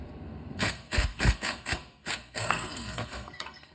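Impact wrench working the top nut of a strut clamped in a spring compressor, in a series of short bursts about a second in, followed by a falling whine near the end.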